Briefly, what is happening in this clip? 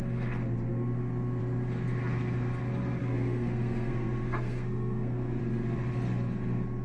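Takeuchi TB285 excavator's diesel engine running steadily under load, powering a Blue Diamond severe-duty rotary mower cutting through brush, with a few sharp clicks.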